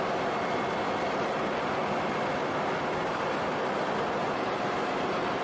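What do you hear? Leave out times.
Steady, loud machinery din of a crude oil tanker's engine room around its large marine diesel main engine. It is an unbroken wash of noise with a few faint steady hums running through it.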